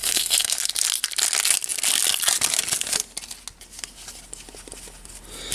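Shiny plastic wrapper of a Donruss football card pack being torn open and crinkled by hand, a dense crackling for about three seconds that then fades to faint handling.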